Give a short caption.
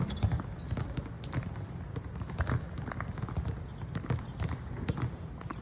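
Tennis ball struck by a racket and knocking off a concrete practice wall.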